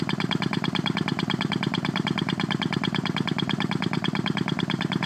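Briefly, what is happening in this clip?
A steady mechanical buzz with a very rapid, even pulse, holding the same level throughout.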